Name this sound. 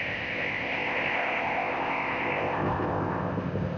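vehicle engine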